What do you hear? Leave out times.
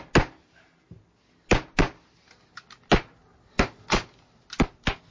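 Sharp knocks of hand-tool work on a canvas stretcher frame.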